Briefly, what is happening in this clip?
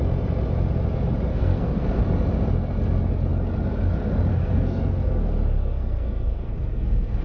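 Small general-aviation airplane's piston engine running, heard from the cockpit.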